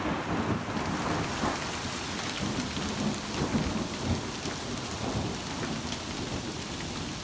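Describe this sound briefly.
Thunderstorm with hail and heavy rain pattering steadily on leaves and the forest floor.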